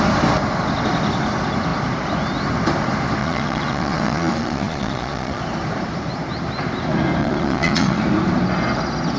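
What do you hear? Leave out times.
Small diesel shunting locomotive running steadily as it moves a string of freight wagons along the yard track.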